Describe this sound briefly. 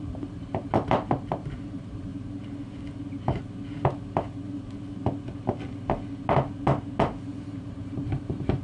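Hands cleaning a bare graphics card circuit board: scattered light clicks and taps.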